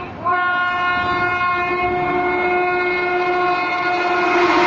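The horn of a WAP-7 electric locomotive sounding one long, steady blast as the express approaches at speed, with a brief break just after the start. Near the end, the rush of the oncoming train grows loud under the horn.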